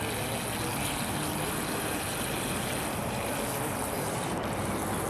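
Small electric RC speedboat running fast across open water, a steady high whir and hiss of motor and spray, with wind on the microphone.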